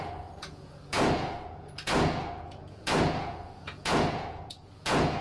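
30-bore (7.62×25mm Tokarev) pistol fired six single shots, evenly about a second apart, each shot ringing off and dying away over most of a second.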